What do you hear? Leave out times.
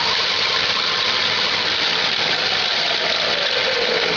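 Electric mini bike's 1 hp DC motor spinning the raised rear wheel through its drive.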